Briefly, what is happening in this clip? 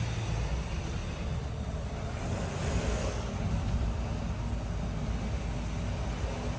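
Volvo B9TL double-decker bus's six-cylinder diesel engine running as the bus drives, heard from inside the upper deck.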